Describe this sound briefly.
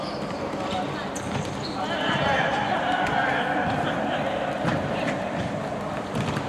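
Futsal game sounds in a sports hall: sharp knocks of the ball being kicked and struck, over unintelligible shouting from the players.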